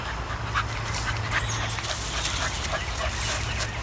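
Small dog whining and yipping faintly in short, high calls, excited to have its owner back.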